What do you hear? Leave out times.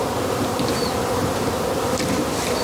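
Honeybees buzzing close around in a steady hum, with scattered light clicks and scrapes as the wax cappings are taken off a honeycomb frame.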